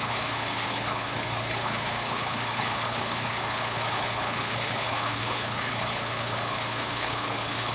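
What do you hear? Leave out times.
Engine running steadily at a constant speed.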